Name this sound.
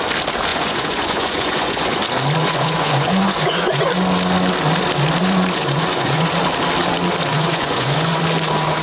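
water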